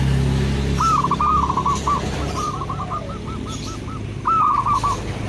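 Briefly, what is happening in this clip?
Zebra doves (perkutut) calling in bursts of quick, soft, rolling coo notes.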